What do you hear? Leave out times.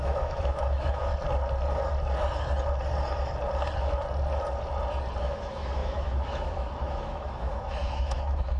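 Steady wind and road rumble on a bicycle-mounted camera's microphone while riding a road bike on pavement, with a constant hum and a few faint ticks.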